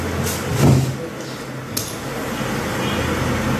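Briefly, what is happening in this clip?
Glass electric kettle, its replacement switch on, heating water toward the boil: a steady low rumble, with a few light clicks and knocks.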